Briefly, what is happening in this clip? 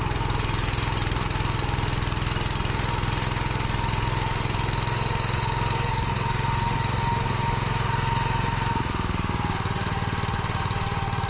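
MTZ-09N walk-behind tractor's single-cylinder petrol engine running steadily under load as it pulls its trailer along a dirt track, heard from the driver's seat close to the engine.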